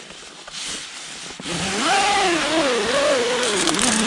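Tent door zip being pulled shut on a Lanshan 1 tent, a rasping zip whose buzzing pitch wavers up and down with the speed of the pull, starting about two seconds in after some faint rustling.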